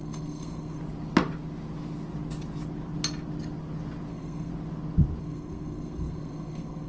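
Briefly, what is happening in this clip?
Scattered small clicks, taps and clinks of metal salt and pepper shakers and a measuring spoon being handled over a mixing bowl.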